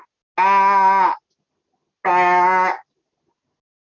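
A woman imitating a sheep's bleat: two long, drawn-out "baaa" calls on a steady pitch, about a second apart.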